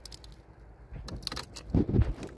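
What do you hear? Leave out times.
Irregular clicks, crinkling and rustling.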